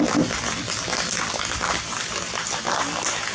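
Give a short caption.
People's voices talking in the background over a continuous outdoor hubbub.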